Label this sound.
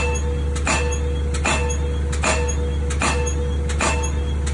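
pile hammer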